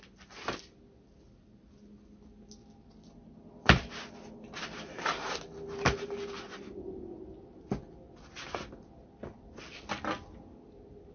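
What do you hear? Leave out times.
Tabletop handling noises while eating: ice rattling in a glass jar as it is drunk from and set down, and a cardboard pizza box being handled. Scattered knocks and clicks.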